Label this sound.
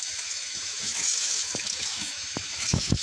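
boiling water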